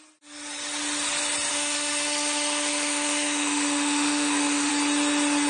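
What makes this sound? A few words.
router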